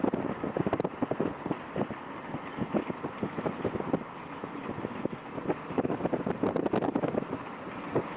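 Wind buffeting the microphone and road noise from a car driving alongside a train, a dense rushing noise full of rapid irregular thumps.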